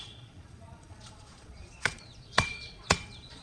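Metal blade of a kudal (hand hoe) striking garden soil in sharp blows: a light one near the start, then four hard ones in quick succession in the second half. Some blows leave a brief metallic ring.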